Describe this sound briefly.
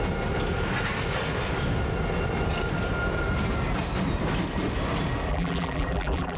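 EMD SD40-2 and SD50 diesel freight locomotives and freight cars rolling past close by: a heavy diesel rumble with wheels clicking over the rail joints.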